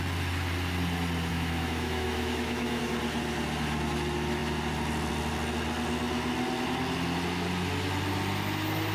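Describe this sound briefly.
Heavily overloaded multi-axle lorry's diesel engine pulling through a hairpin bend on a ghat road.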